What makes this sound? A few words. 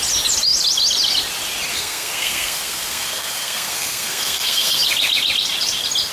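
bird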